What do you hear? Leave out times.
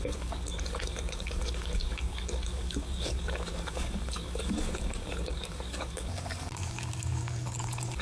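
Close-miked wet eating of peeled hard-boiled eggs: squishing, chewing and lip smacking, with sauce-covered fingers squelching in thick red sauce and many small sharp clicks. A low steady hum sits underneath.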